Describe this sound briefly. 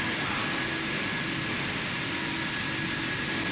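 Steady drone of a running thermal shock test chamber, its refrigeration and air-circulation machinery working, with a faint constant whine over it.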